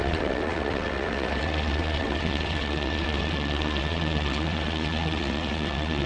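Turboprop airliner engines heard inside the cabin while the aircraft taxis: a steady low drone with a thin, steady high whine over it.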